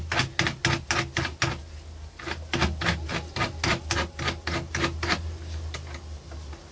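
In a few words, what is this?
hand handling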